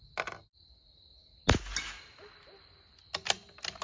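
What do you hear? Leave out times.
Three .22 LR shots from a CZ 457 Varmint bolt-action rifle.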